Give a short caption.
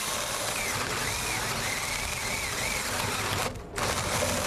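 DeWalt cordless drill with a 1-inch spade bit boring the latch hole into the edge of a wooden door, motor running with a steady whine.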